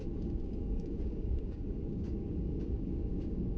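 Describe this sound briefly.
Boeing 737-800 heard from inside the cabin while taxiing: a steady low rumble of the airframe and landing gear rolling, with the CFM56 engines at idle giving a faint steady hum.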